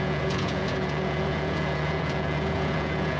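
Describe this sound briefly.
Kubota compact tractor's diesel engine running steadily under load, driving a rotary brush cutter.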